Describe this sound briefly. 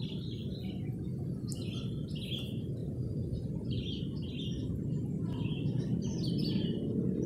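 Sooty-headed bulbuls calling in several short phrases of chirpy notes, over a steady low background rumble.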